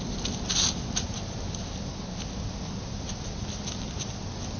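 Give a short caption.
White-tailed deer moving through grass close to the trail camera.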